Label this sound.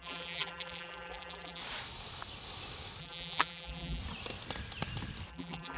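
firework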